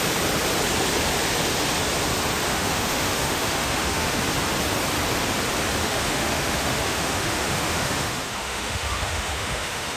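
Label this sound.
rushing noise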